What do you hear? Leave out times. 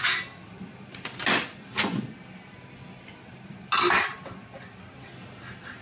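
Steel rules clattering and scraping against galvanised steel trunking as they are picked up, moved and laid across it during marking out: five short metallic knocks.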